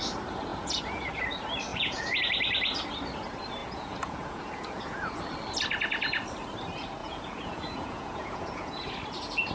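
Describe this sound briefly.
Birds chirping in short, scattered notes.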